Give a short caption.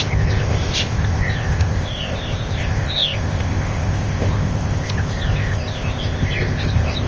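Birds calling in the open.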